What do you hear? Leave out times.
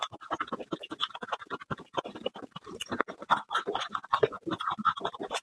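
Dry, papery garlic skins crackling and rustling as whole garlic bulbs are peeled by hand, a dense run of crisp, irregular crackles.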